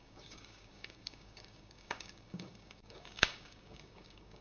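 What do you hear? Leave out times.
Metal tongs clacking on a metal grill rack as pig's trotters are moved and turned.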